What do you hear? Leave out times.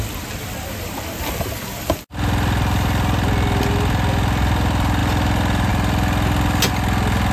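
Chicken deep-frying in a vat of hot oil, with a steady sizzle and a few knocks of tongs against the fryer.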